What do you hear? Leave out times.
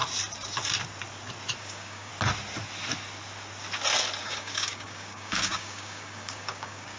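Screwdriver working the screws of a Honda XL250S engine's aluminium generator side cover: scattered small metal clicks and scrapes.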